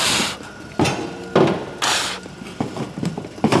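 A car bumper cover being lifted and hung on wall hooks: a few scrapes and rustles of the panel against the hooks and the metal wall, with sharp knocks, the loudest about one and a half to two seconds in.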